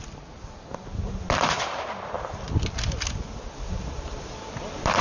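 Two sharp gunshot cracks, about three and a half seconds apart, each with a short echo: rifle volleys of a military funeral honour salute.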